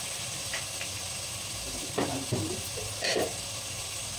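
A spoon and a glass salt jar being handled and set down: a few light clinks, then several knocks, the loudest about three seconds in. Under them, a faint steady sizzle of tomatoes cooking in the pan.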